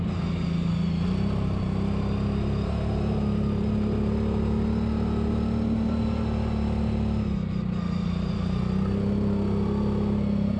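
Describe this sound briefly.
Side-by-side UTV engine running steadily as the vehicle drives along a dirt forest trail, its note dropping and picking up again several times as the throttle eases and opens.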